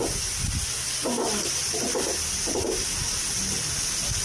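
Shrimp sizzling in butter in a frying pan, a steady hiss, with a few soft scrapes of metal tongs against the pan as they are stirred.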